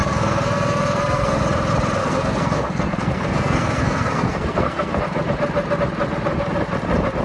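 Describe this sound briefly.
Motorcycle engine running steadily during a ride.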